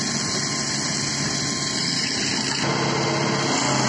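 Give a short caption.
Compact tractor engine driving a REMET F3-175 forestry mulcher that is shredding willow brush.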